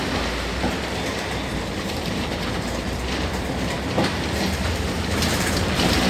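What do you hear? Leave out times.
Cabin noise inside a moving articulated city bus: a steady low engine hum under road noise, with the seats, poles and body panels rattling.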